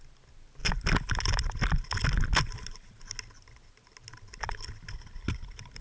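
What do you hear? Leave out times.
Water splashing and sloshing against a Waterwolf underwater camera as it is moved through the surface, picked up by the camera's own microphone. There are knocks on the housing.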